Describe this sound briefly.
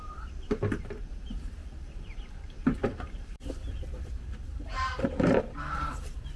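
Chickens clucking.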